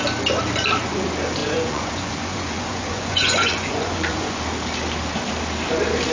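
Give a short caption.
Cooking oil poured from a plastic jug into a glass Erlenmeyer flask.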